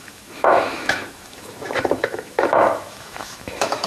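A small glass bottle and a plastic funnel being handled and set down on a wooden cutting board: two knocks, the first just over half a second in and the second about two and a half seconds in, then a few light clicks near the end.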